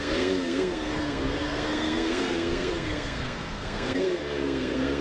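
KTM sport motorcycle's single-cylinder engine, heard from the rider's seat while riding at street speed, revving up and easing off again and again as the throttle and gears change. The engine note drops low about four seconds in, then climbs back up.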